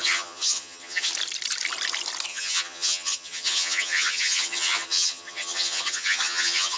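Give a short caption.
Water spurting and splashing in irregular bursts from a hydraulic ram pump's brass waste valve as it is pushed down by hand again and again. This is the pump being primed, each stroke helping it build pressure until it cycles on its own.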